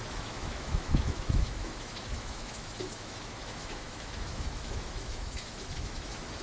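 Heavy rain pouring down steadily, with a few low thumps about a half to one and a half seconds in.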